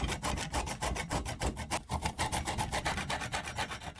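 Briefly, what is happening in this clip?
Hand saw cutting through a round wooden stick clamped in a bench vise.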